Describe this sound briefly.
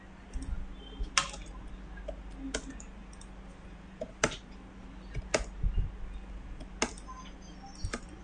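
Computer mouse clicks and keyboard typing, irregular and scattered throughout.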